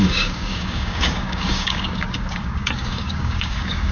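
Scattered sharp crackling clicks from handling a clear plastic clamshell fruit container and paper napkins, over the steady low hum of a car. A brief 'mm' comes right at the start.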